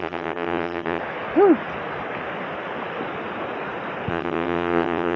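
Shallow river rushing steadily over rocks and stones. A brief vocal sound rises and falls about one and a half seconds in.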